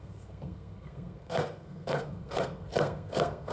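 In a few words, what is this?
knife chopping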